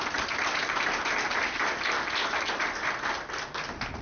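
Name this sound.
applause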